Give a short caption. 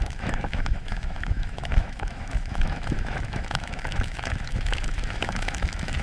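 Skis running through deep powder snow, a continuous hiss and crackle of spraying snow, with low wind rumble on the camera microphone.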